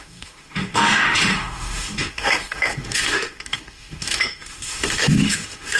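Porcelain and glassware clinking and knocking together as they are shifted about in a plastic crate: a string of short, sharp clinks with a brief ringing note about half a second in.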